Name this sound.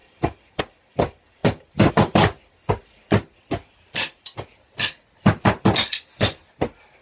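drumsticks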